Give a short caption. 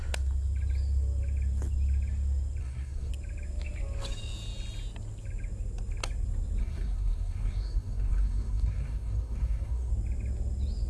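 Flooded-forest ambience.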